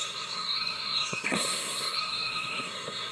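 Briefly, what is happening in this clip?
Birdsong played from a television: several bursts of high chirping calls, over a faint steady high tone.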